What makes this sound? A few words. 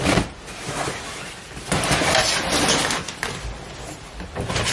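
fabric handling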